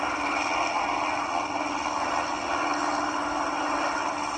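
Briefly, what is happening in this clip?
Hughes 269 light helicopter's piston engine and rotors running with a steady drone as it hovers low and settles toward the water.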